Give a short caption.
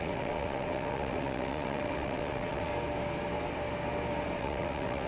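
Narwal S10 Pro wet-dry vacuum on its self-cleaning base running its drying cycle: a steady fan whir with a constant whine, as it dries the roller mop and dirty-water tank filter.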